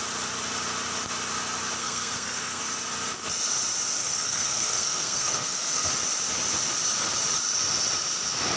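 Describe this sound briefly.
Plasma cutter torch cutting steel plate.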